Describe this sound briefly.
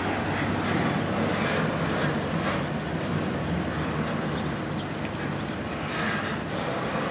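Rumble and wheel noise of the last double-stack container well cars of a freight train rolling over the rails, slowly fading as the train moves away.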